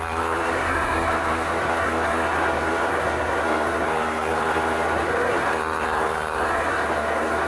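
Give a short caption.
Paramotor engine and propeller running steadily in flight, a continuous drone whose pitch drifts slightly up and down with the throttle.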